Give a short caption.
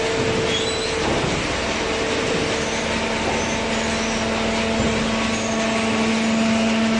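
Cardboard baling machinery running: a steady machine hum, a constant low drone over an even whirring noise.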